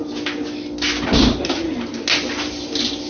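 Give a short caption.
Knocks and clicks of things being handled on a kitchen counter.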